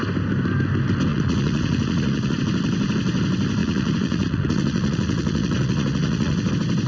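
Dense, continuous gunfire: machine guns and rifles firing rapidly without a break, the shots running together.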